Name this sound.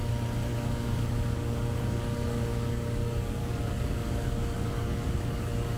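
vehicle engine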